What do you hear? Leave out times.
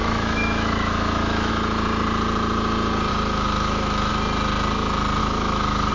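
Diesel engine of a motorised aircraft passenger-stair unit running with a steady rattle.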